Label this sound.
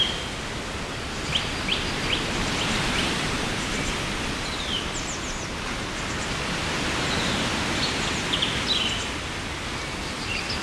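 birds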